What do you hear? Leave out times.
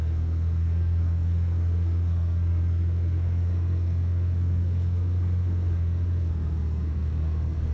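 Low, steady rumble of a car driving, heard from inside the cabin.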